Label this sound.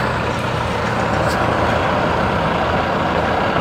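traffic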